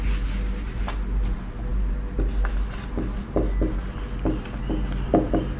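A felt-tip dry-erase marker squeaks across a whiteboard in a string of short strokes as words are written, after a brief wipe of the board with a duster at the start.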